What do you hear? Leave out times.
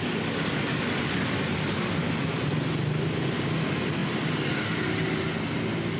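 Steady rumble of passing street traffic.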